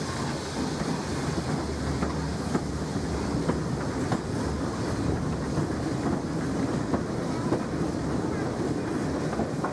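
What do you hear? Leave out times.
Steam-hauled passenger train running along the line behind an SECR C class 0-6-0 locomotive: a steady running noise with wheels clattering over the rail joints.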